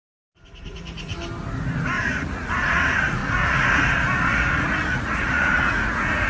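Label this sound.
birds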